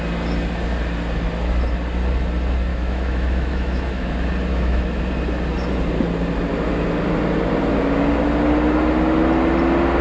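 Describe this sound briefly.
Jeep Wrangler JL engine running at low revs while the vehicle crawls over a rocky dirt trail.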